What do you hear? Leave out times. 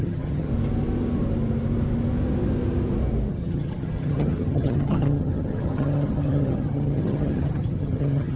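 Jeep engine running at low revs while crawling over rocks, its pitch rising and falling as the throttle is worked, with scattered sharp clicks over a heavy rumble.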